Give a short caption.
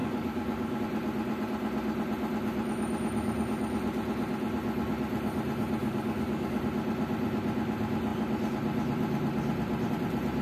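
Steady mechanical hum of a running motor, unchanging, with several fixed tones.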